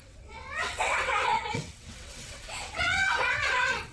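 A young girl laughing, in two spells: one about a second in and another near the end.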